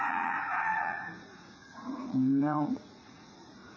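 A rooster crows once, a raspy call lasting about a second and a half, followed by a man saying a single word.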